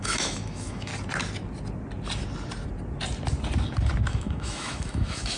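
Packaging being handled during an unboxing: scattered clicks and rustles of cardboard and paper, with a few low thumps about four seconds in.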